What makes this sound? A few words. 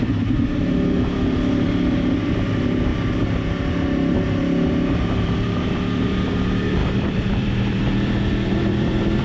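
motorcycle engine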